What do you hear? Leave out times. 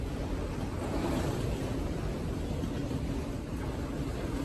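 Freight train's autorack cars rolling past, the steady sound of steel wheels on rail.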